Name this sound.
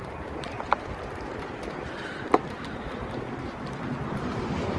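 wind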